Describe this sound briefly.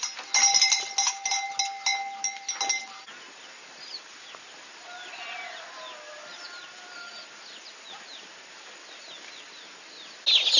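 Scattered rustling and knocks with occasional farm-animal calls.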